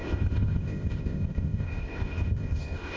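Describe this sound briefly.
Freight cars of two trains rolling slowly past side by side: a heavy, steady rumble of steel wheels on rail, with several steady high-pitched tones ringing over it.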